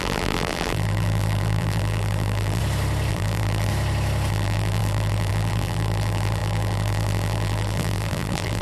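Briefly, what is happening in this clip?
A diesel engine idling steadily.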